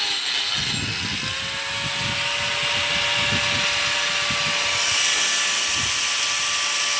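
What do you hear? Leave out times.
A handheld electric power tool runs continuously as it grinds into a rough wooden stump, with a steady motor whine over the grinding noise and uneven low knocks as the tool bites into the wood.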